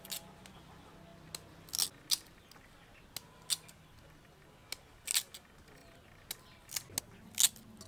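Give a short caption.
A knife blade cutting the skin off a raw sweet potato: a series of short, sharp scraping strokes at irregular intervals.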